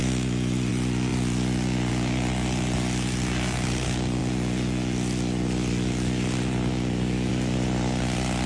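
Minigun firing one long continuous burst of rounds, heard as a steady low buzz, which cuts off abruptly near the end.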